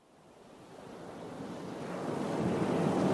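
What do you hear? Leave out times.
Recorded ocean surf fading in from silence and swelling steadily.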